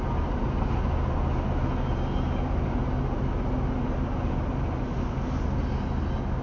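Freight train of tank cars rolling through a level crossing: a steady low rumble and rattle of wheels on rail, heard from inside a stopped car.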